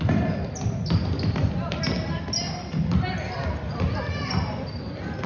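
Youth basketball game on a hardwood gym floor: the ball bouncing, sneakers giving short high squeaks, and a steady babble of voices from players and onlookers.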